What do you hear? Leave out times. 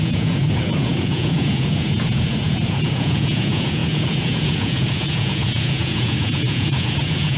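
A light railway train running along the track.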